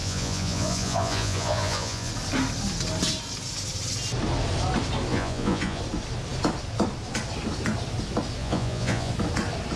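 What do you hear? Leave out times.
Mutton sizzling in oil in a steel karahi over a gas flame: a steady frying hiss over a low rumble.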